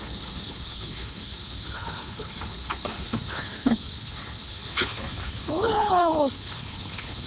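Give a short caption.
Lakeside outdoor ambience with insects droning steadily.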